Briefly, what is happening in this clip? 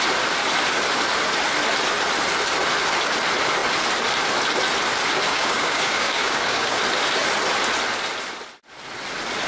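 Steady rain falling on leafy foliage, a dense, even hiss of drops.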